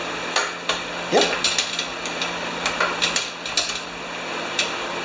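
Small quarter-inch Mastercraft socket ratchet clicking in short, irregular runs as it is worked back and forth to tighten a bolt holding the recoil starter on. The clicks fall mostly between about a half and three and a half seconds in, with one louder clack about a second in.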